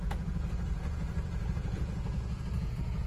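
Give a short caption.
Steady low rumble of vehicle engines idling, heard from inside a car's cabin.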